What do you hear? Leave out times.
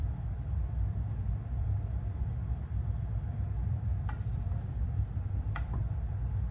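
Steady low rumble of gas stove burners.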